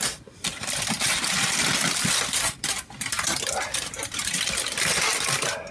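Aluminium foil crinkling and rustling as hands unwrap it from a roast, irregular and continuous with a couple of brief pauses.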